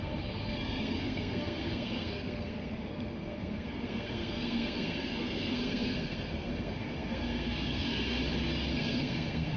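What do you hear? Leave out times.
Passenger coaches rolling past along the track as a train pulls out, with a continuous rumble of wheels on rail.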